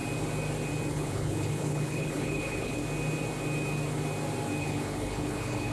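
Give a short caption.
2015 Windsor Versamatic VS18 commercial upright vacuum running steadily while pushed back and forth over carpet.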